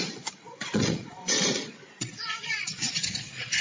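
Sharp knocks and short rolling noise from a stunt scooter's wheels and deck on skatepark concrete: a knock at the start, a louder one about a second in, and another rush of noise just after. A child's voice calls out briefly in the middle.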